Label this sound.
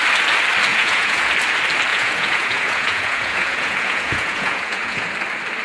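applause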